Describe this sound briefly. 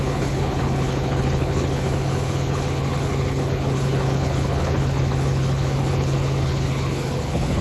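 Helicopter engine and rotor heard from inside the cabin in flight.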